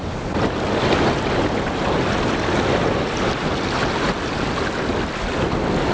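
Shallow water rippling and lapping over a sand flat, growing a little louder about half a second in, with wind buffeting the microphone.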